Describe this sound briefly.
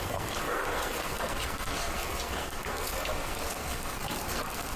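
Charcoal grill crackling and popping.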